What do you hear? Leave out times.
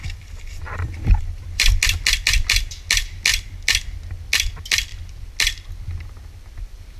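Airsoft rifle firing a quick, uneven string of about a dozen single shots.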